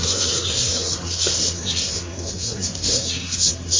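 A toothbrush scrubbing teeth with a tomato, lemon and toothpaste paste, in quick, uneven brushing strokes about two a second, over a steady low hum.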